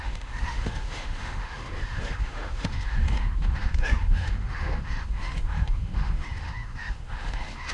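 A large flock of snow geese calling overhead: a dense chorus of many overlapping high, short honks. A low rumble of wind on the microphone lies underneath.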